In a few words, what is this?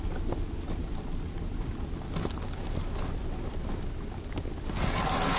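footsteps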